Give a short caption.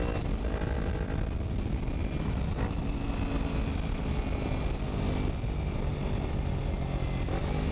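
Kawasaki Ninja 250's parallel-twin engine running under way, its pitch climbing and dropping repeatedly as the bike accelerates and shifts gears.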